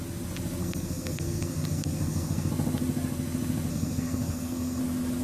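A motor or engine running steadily, with a few sharp clicks between one and two seconds in and a steady hum that joins about halfway and stops abruptly at the end.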